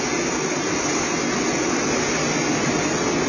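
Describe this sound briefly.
Stainless steel shampoo blending tank with its wall-scraping agitator running: a loud, steady mechanical whir.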